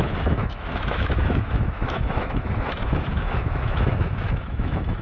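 Wind buffeting the microphone of a sailboat under way, a loud, gusty, unbroken rushing with the wash of water along the hull beneath it.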